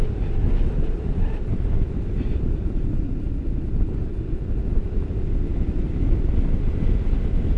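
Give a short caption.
Airflow buffeting a stick-mounted camera's microphone in paraglider flight: a steady, loud rumbling wind noise.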